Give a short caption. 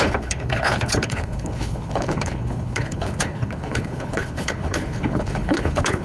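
Irregular clicks and knocks as the 2006 Ford F-150's metal transmission cooler line is wiggled and pushed into its quick-connect fitting on the radiator, over a low steady hum.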